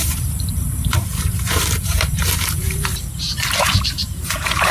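A hoe chopping into wet clay soil: one sharp, loud strike about a second in, then several lighter knocks and scrapes.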